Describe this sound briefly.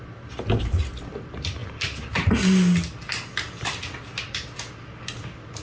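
A kitten scrabbling and pawing at a basket: scattered light scratches and taps.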